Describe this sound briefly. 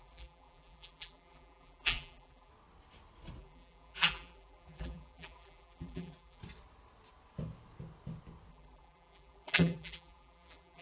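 Irregular sharp plastic clicks and snaps as a plastic pry pick is worked around a Samsung Galaxy A51's edge, popping open the catches that hold the plastic back frame to the mid frame.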